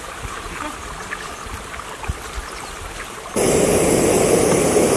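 A faint trickle of a stream, then, about three and a half seconds in, the steady hiss of a lit canister gas camping stove burner under a metal pot.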